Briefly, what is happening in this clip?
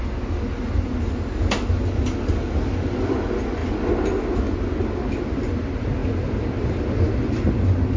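Konstal 105Na tram under way, heard from inside the car: a steady hum from the traction motors over the rumble of the wheels on the rails.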